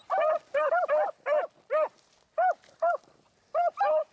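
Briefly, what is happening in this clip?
Pack of beagles baying in quick, overlapping barks while running a rabbit's track, hounds in full cry.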